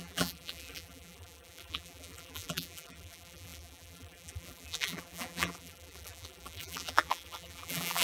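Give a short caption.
Origami paper being folded and creased by hand: faint scattered crisp ticks and rustles.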